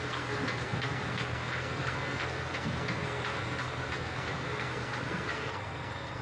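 A heavy engine idling steadily under a regular clicking, about three clicks a second, from a hand chain hoist being pulled to lift a set of dual truck wheels. The clicking dies away about three and a half seconds in.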